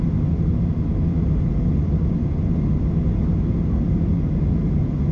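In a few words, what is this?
jet airliner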